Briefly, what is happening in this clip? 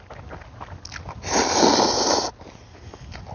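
A person slurping spicy instant ramen noodles.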